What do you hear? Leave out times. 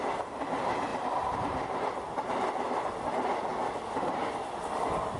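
Long passenger train hauled by an electric locomotive running through a station at speed: a steady rumble and clatter of coaches over the rails.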